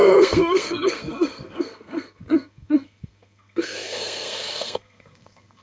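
A boy coughing and sputtering: a loud voiced sound sliding down in pitch, then a run of about eight short coughs that fade away, and a long breathy exhale about four seconds in.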